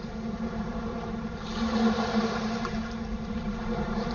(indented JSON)
{
  "title": "Galatas, Crete, in the tube",
  "date": "2019-05-02 14:20:00",
  "description": "a tube for rainwater in concrete",
  "latitude": "35.51",
  "longitude": "23.96",
  "altitude": "3",
  "timezone": "Europe/Athens"
}